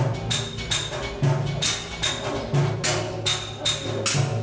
Soundscapes > Urban
Blacksmith Hammers Copper in Fes, Morocco